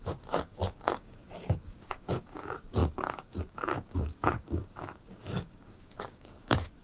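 A kitchen knife sawing through the hard crust of a crusty bread loaf: a run of crunching strokes, about three a second.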